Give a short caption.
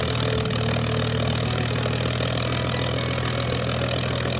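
P-51D Mustang's Packard Merlin V-12 engine idling steadily on the ground, propeller turning.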